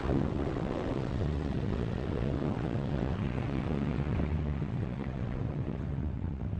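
Wind buffeting the camera's microphone during a descent under an open parachute canopy: a steady, loud, low rush.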